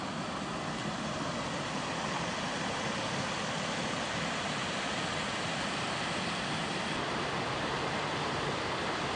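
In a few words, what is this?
waterfall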